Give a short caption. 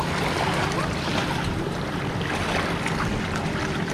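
Boat motor running steadily, with a low even hum and wind noise on the microphone.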